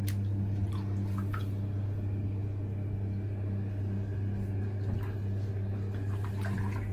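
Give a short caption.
Bathwater splashing and dripping as feet in wet canvas Converse sneakers move in a bubble bath, with water running off a lifted shoe.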